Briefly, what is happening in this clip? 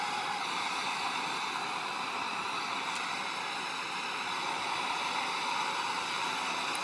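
Handheld gas torch flame hissing steadily while it heats copper fittings to sweat (solder) the joints.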